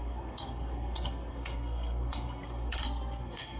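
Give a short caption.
A spatula tapping and scraping against a bowl and a non-stick frying pan as soft raw brain is scraped into the pan: a dozen or so sharp, irregular clicks.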